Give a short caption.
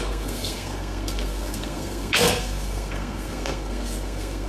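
Scattered short knocks and clicks, about a dozen spread irregularly.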